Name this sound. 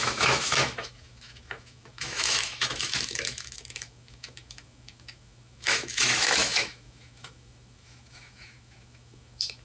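notebook pages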